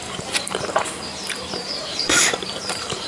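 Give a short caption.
Eating by hand: small wet clicks and smacks of chewing and of fingers mixing rice and fish curry on a metal plate.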